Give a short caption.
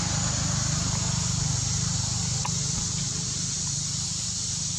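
Outdoor ambience.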